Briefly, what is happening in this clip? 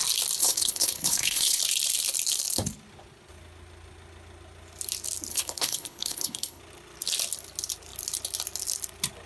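Car tyre rolling over and crushing pine cones.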